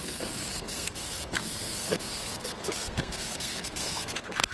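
Aerosol spray paint can hissing steadily in spurts, with scattered light clicks and a sharp knock near the end.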